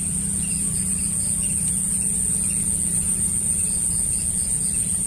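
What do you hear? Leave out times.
A small engine running steadily, a low even hum with a steady high whine above it.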